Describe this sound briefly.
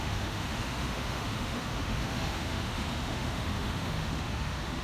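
Steady hiss of rain and of car tyres passing on a wet road.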